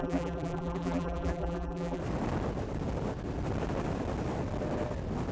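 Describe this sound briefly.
Wind buffeting a microphone held out of a moving passenger train's open window, over the steady running noise of the carriages on the track.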